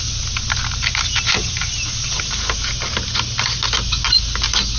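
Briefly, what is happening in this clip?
Scattered clicks, taps and light knocks of a hand bar clamp being handled and tightened onto a wooden rafter.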